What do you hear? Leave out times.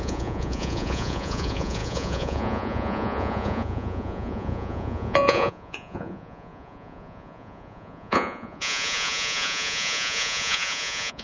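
Chicken stock poured from a carton into a pot of vegetables, a steady splashing pour.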